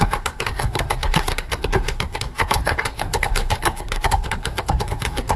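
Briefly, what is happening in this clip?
Continuous typing on a Vortex Cypher US1 mechanical keyboard with Cherry MX Silent Red switches: a dense run of keystrokes.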